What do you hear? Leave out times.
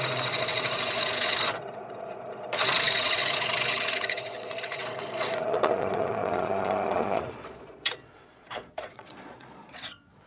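Bench pillar drill running, its motor giving a steady hum as the bit is fed through a steel bracket to drill a locating hole.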